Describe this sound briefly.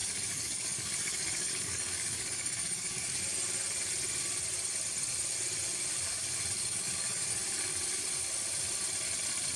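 Handheld electric drill running steadily, its 1/4-inch glass bit grinding a hole through 6 mm glass, with a motor hum under a sharp, high grinding hiss.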